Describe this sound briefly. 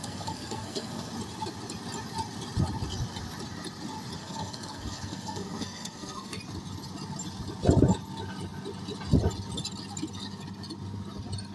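Large Komatsu crawler bulldozer's diesel engine running steadily as it pushes and levels sand with its blade.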